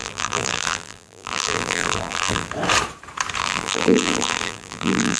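4x4 Rubik's cube being turned by hand: quiet, irregular plastic clicks and scrapes as its layers are rotated, several turns a second.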